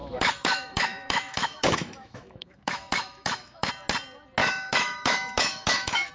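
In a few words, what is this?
gunfire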